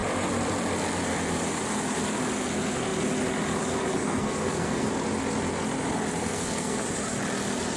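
Several racing go-kart engines running together at race speed, a steady drone of small motors as the pack circles the track.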